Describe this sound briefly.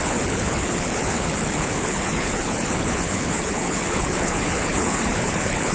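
Large waterfall crashing down a rock face onto a debris-strewn road.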